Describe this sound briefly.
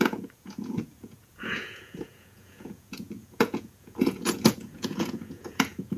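A small screwdriver working a screw loose from the underside of a 1/32 die-cast model tractor, with scattered light clicks and taps as the tool and model are handled on a table.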